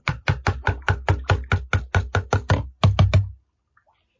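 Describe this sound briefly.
A brief hiss.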